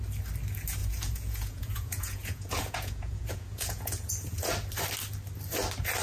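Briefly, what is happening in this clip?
Slime being squeezed and stretched by hand.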